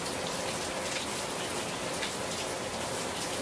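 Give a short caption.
Steady rain, with many single drops ticking close by.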